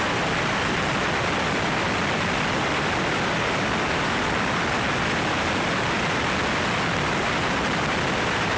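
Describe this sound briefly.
Steady rushing wind noise from airflow over a camera mounted outside a small floatplane in flight, with no distinct engine or propeller tone standing out.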